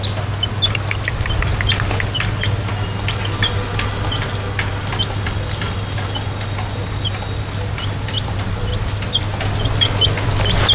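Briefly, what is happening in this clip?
Young chick peeping over and over in short, high chirps that come in clusters.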